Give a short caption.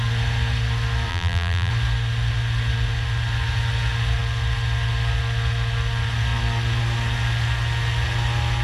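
Radian Pro glider's brushless electric motor and propeller running in flight, heard from the onboard camera as a steady drone with air rushing over the microphone.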